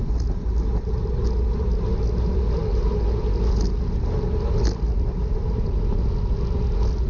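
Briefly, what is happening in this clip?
Steady rumbling wind and road noise on a bicycle-mounted action camera's microphone at racing speed, about 27 mph, with scattered faint ticks throughout.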